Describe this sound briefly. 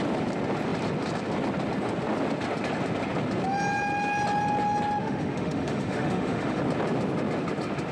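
Steam-hauled passenger coaches running along the line, with a steady rumble and wheel clatter on the rails.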